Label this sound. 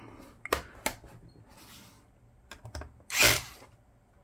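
cordless screwdriver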